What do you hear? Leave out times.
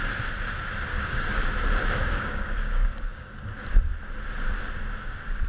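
Downhill mountain bike rolling fast over a gravel trail, heard from a helmet-mounted action camera.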